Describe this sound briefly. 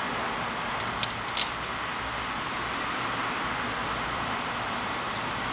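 Bee vacuum, a shop-vac motor, running steadily with a constant rushing whir, broken by scattered sharp ticks.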